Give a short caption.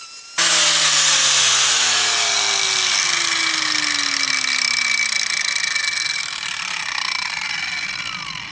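Angle grinder with a King Arthur Lancelot chainsaw-tooth carving disc shaping soft cedar.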